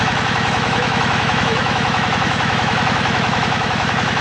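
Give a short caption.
The engine powering a hydraulic water-well drilling rig runs steadily, with a rapid, even low pulse.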